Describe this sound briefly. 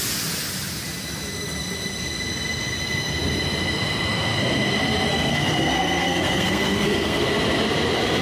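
Stockholm metro train pulling out of an underground station.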